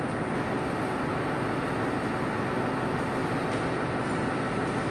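Steady, even rushing noise with no distinct knocks, clanks or voices.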